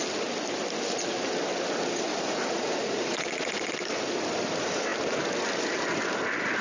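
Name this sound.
pouring corn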